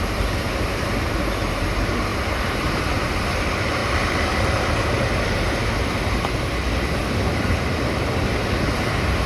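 Roman Diesel tipper truck's diesel engine running steadily as it drives along a dirt track, a low rumble under an even hiss.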